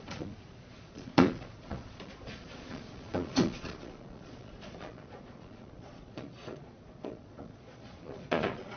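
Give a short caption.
Sharp knocks and taps on wood as wooden lining boards are handled and knocked into place.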